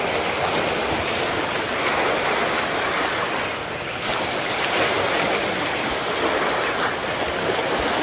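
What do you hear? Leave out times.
Small sea waves washing and breaking against the edge of a concrete slipway: a steady wash of surf.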